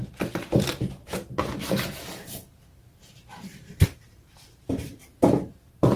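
Hands rummaging in a cardboard box and handling packaging: a string of short rustles and scrapes, with one sharp tap about three and a half seconds in and a busier burst of rustling near the end.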